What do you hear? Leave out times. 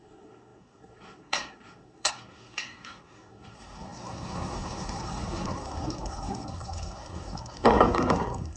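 A metal ladle knocking and scraping against a metal cooking pot as thick stew is ladled onto a plate, a run of sharp clinks and thunks.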